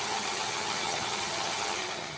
Sound effects > Objects / House appliances
250726 - Vacuum cleaner - Philips PowerPro 7000 series - Vacuum cleaner 1m away lowest setting (focus on all elements)
MKE600, cleaner, FR-AV2, Powerpro, Tascam, Shotgun-mic, Shotgun-microphone, aspirateur, vacuum, 7000, Hypercardioid, vacuum-cleaner, Vacum, Powerpro-7000-series, MKE-600, Single-mic-mono, Sennheiser